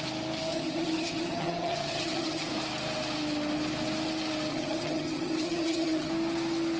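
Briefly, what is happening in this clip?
Billy Goat DL1801VE debris loader running steadily, its 18 hp engine and impeller fan giving a strong whine that wavers slightly in pitch. Over it is a loud rush of air and leaves being sucked up the intake hose.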